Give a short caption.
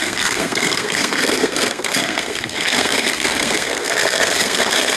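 White packing paper rustling and crinkling continuously as hands unwrap a glass item, with many small crackles throughout.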